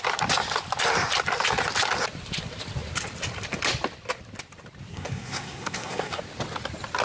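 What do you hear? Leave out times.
Running footsteps through forest undergrowth, with leaves and branches brushing and crackling against the body-worn camera.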